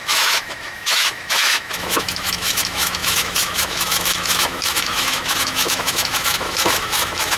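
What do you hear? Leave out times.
Kitchen scissors snipping through kale and collard stems and leaves: a run of short, crisp cuts, with the leaves rustling.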